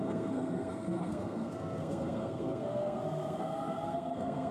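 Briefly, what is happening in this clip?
A Japanese railway crossing's warning bell rings steadily as an electric commuter train passes over the crossing, its wheels clattering on the rails.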